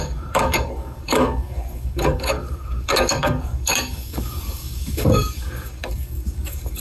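Adjustable wrench turning a metal fitting on a compressor's pressure switch: scattered light metallic clicks and knocks as the jaws seat and the fitting is worked loose, with one heavier knock about five and a half seconds in.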